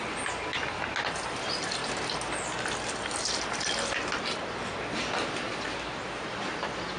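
Vinegar poured in a thin stream from a plastic sachet into a small stainless steel pot, trickling and dripping onto the ingredients. A few light clicks from handling are scattered through it.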